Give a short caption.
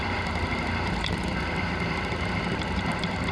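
Car engine running at a steady, gentle speed while driving, a constant hum with a faint steady whine above it and a few brief clicks.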